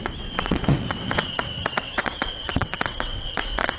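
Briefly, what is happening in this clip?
Fireworks going off close by.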